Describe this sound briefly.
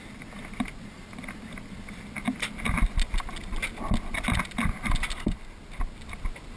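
Irregular knocks, clicks and scrapes of a climber's gloved hands, gear and body-worn camera against granite and a fixed iron chain, over steady rustling handling noise.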